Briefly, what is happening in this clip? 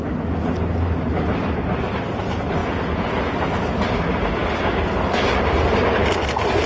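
A DE10 diesel locomotive hauling 35-series passenger coaches passes at speed, its wheels clicking rapidly over the rail joints.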